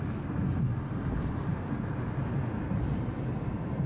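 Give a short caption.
Steady road and engine rumble inside the cabin of a moving Dodge Caravan minivan.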